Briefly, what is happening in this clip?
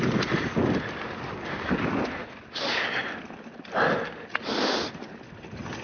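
Polygon Siskiu N9 mountain bike riding down a dirt flow trail: tyres rolling over dirt and gravel, with the chain and frame rattling and wind rushing past the microphone.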